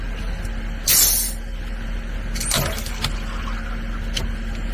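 A can of Guinness Draught cracked open by its pull tab about a second in, a sharp crack followed by a short hiss of escaping gas, then a single sharp click about a second and a half later.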